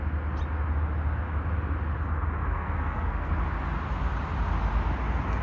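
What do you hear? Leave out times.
Steady outdoor noise: a low rumble under a hiss.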